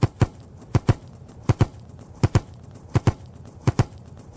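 Clip-clop of horse hooves, a steady trotting rhythm of sharp paired clicks, about one pair every three quarters of a second.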